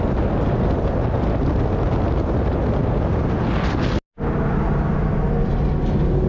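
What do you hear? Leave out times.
Ford Mustang driving at speed: loud, steady wind and road noise on the microphone.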